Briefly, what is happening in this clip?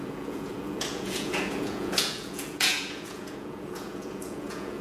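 Kitchen handling noise: dishes and small containers being picked up, opened and set down on the counter and cooktop, giving a string of separate knocks and clicks.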